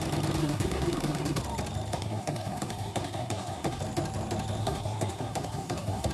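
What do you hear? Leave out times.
CNY portable computerized embroidery machine stitching at speed: the needle bar strikes rapidly and evenly over the motor's whine.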